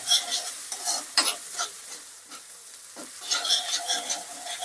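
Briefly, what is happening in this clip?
Chopped onions and green chilli sizzling in hot oil in a kadhai, being fried until lightly browned, while a spatula stirs and scrapes them around the pan with frequent short clicks and scrapes against the metal.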